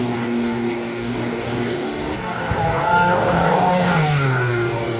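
Two MotoGP race bikes pass one after another at speed. Each engine's high-revving note drops in pitch as it goes by.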